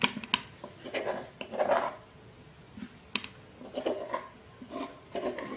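Metal spoon clinking and scraping against a glass bowl as pounded shrimp paste is scooped and shaped. There are sharp clinks about half a second in and again near the middle, among softer scraping and handling sounds.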